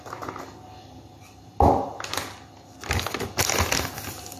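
Plastic bag crinkling and rustling in bursts during the second half, with a single sharp knock, the loudest sound, about two seconds in.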